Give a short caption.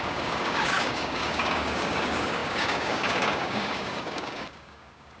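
McCloud River Railroad boxcars rolling past on the rails.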